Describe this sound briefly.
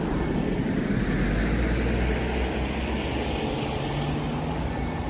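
A car passing close by on a wet road.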